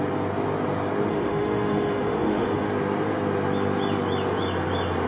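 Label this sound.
engine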